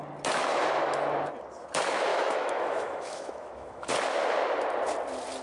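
Pistol firing three single shots about two seconds apart, each sharp report ringing out and fading over a second or more before the next.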